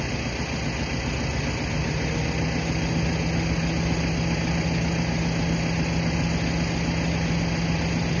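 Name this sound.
engine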